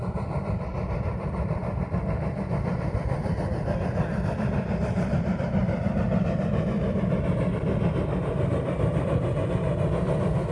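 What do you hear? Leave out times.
Norfolk and Western #475, a 4-8-0 steam locomotive, running past with its train of passenger cars: a steady heavy rumble that grows louder as it draws near.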